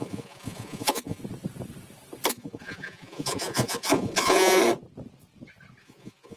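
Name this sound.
impact driver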